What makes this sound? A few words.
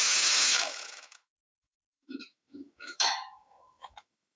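electric ratchet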